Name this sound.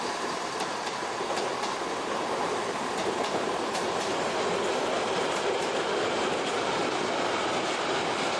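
train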